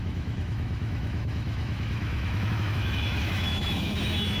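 Road traffic passing close by: the steady low rumble of a small goods truck's engine and a motorcycle going past. A thin, high-pitched tone joins about three seconds in.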